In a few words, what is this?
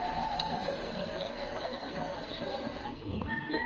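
washing machine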